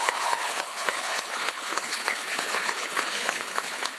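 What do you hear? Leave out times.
Audience applauding in a large hall.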